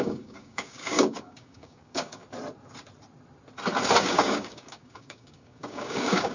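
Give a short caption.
Water-damaged wood paneling and trim being torn out by hand inside an old motorhome: an irregular run of sharp cracks, snaps, knocks and scrapes as pieces are pried loose.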